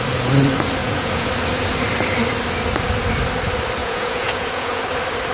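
A large, disturbed honey bee colony buzzing steadily around its opened hive, with a few faint clicks. The bees are agitated after an attempt to take honey frames from the hive.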